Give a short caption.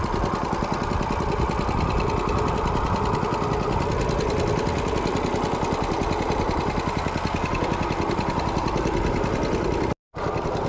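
Small fishing boat's inboard engine running steadily with a fast, even chug.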